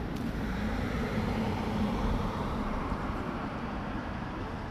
Sound effects > Vehicles
Car 2025-10-27 klo 20.12.58
Car, Field-recording, Finland